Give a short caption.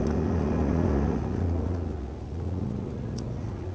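ATV engine running while the quad is ridden along a rough, muddy track.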